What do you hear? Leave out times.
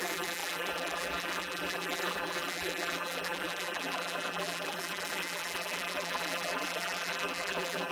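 Dyson Ball Animal upright vacuum cleaner running steadily: an even rushing of airflow with a thin, high motor whine on top.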